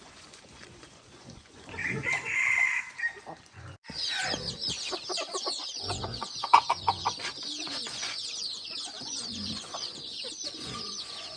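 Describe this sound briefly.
Chickens clucking.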